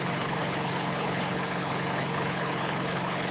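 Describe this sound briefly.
Generac RV generator's engine running loud and steady.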